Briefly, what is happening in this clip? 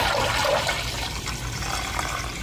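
Green bright nickel plating solution poured from a steel pot into a plastic tub.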